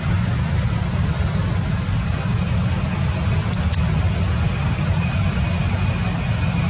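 Outdoor ambience: a steady low rumble with an insect chirping faintly about twice a second, a brief sharp chirp about three and a half seconds in, and a thin high steady buzz joining about four and a half seconds in.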